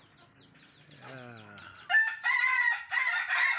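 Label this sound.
rooster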